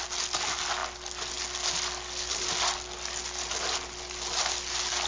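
A plastic-gloved hand kneading and tossing boiled cabbage and green onion with a wet seasoning paste in a stainless steel bowl. Wet squishing and crinkling come in repeated strokes about once a second as the seasoning is worked into the vegetables.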